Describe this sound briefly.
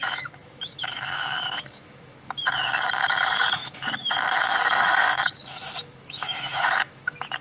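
Cockatiel chicks in the nest box calling.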